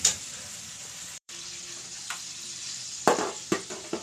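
Chicken pieces sizzling in a steel wok, with a metal lid knocking against the wok three times near the end, the first knock the loudest.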